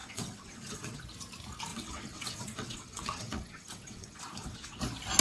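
Kitchen tap running into a sink as something is rinsed under it, with small clicks and drips. A brief, much louder rush of noise comes near the end.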